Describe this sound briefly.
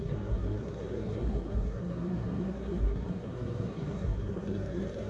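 Espresso machine pump running with a steady hum while a shot is being pulled.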